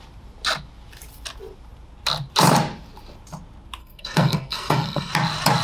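Clicks and knocks of metal safe-lock parts and hand tools being handled, sparse at first, with one louder knock and then a quick run of sharp clicks in the last two seconds.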